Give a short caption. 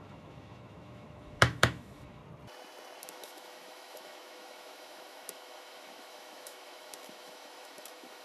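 Thin wooden puzzle pieces being worked free with a craft knife.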